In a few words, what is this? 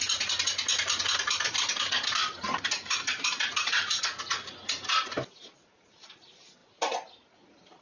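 pipe cutter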